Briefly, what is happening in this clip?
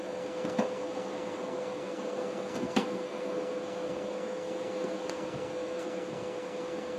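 Steady machine hum with one constant tone.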